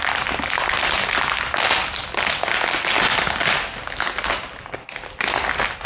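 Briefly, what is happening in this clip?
A microwave oven being set going.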